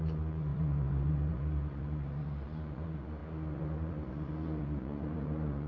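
Steady low mechanical hum, like a motor or engine running, with one faint click about a third of a second in.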